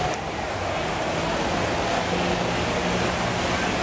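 Water jetpack in use: a steady rush of water jets spraying onto the river, with the hum of the pump engine that feeds the hose running underneath.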